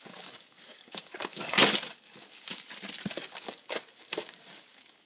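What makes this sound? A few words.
plastic wrap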